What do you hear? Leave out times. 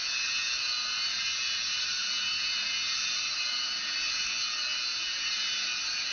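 Electric rotary polisher running with a steady high whine, its pad buffing the hard resin-glassed surface of a surfboard.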